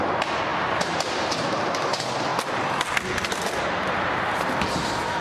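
Skateboard rolling on a mini ramp: a steady rolling noise of the wheels with several sharp clacks and knocks of the board and trucks striking the ramp and coping, a quick cluster of them about three seconds in.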